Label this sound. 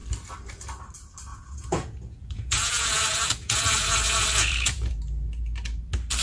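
power screwdriver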